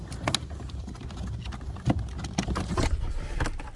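Irregular light clicks, taps and rustling of hands feeding a wiring harness behind plastic dashboard trim, over a low rumble.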